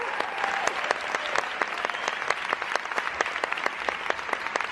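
Audience applauding, with dense clapping at a steady level.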